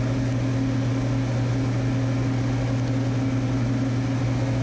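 Steady low mechanical hum of kitchen equipment: one strong low tone and its overtone over a constant rushing noise, unchanging throughout.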